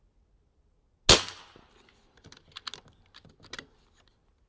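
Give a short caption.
Niksan Tacto-S .22 PCP air rifle firing a single sharp shot.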